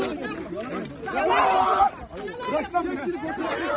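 Several people's voices talking over one another in overlapping chatter.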